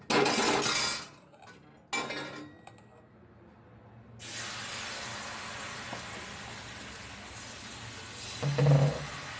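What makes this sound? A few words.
frying batter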